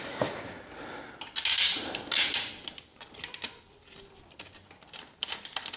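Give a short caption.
Clicking and rattling of aluminium extrusion profiles and small metal fittings being handled and fitted together by hand.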